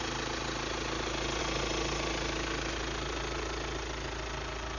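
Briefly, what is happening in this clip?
2006 Kia Sportage's four-cylinder CRDi common-rail diesel engine idling steadily.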